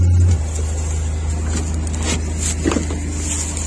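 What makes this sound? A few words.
UTV engine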